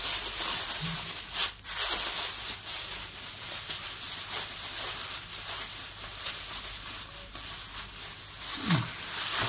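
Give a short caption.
Thin plastic carrier bag rustling and crinkling as it is handled and pulled off fish in a plastic basin, with a few louder crackles.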